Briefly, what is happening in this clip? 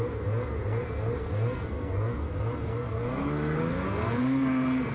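Snowmobile engine running under the rider, revving up and easing off again and again.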